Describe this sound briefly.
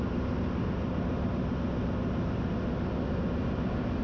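Ship's engine-room machinery running: a loud, steady drone and hum that does not change.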